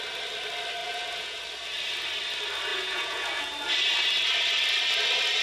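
HO-scale model train running, its motor and gears making a steady mechanical whir. The sound gets noticeably louder about three and a half seconds in.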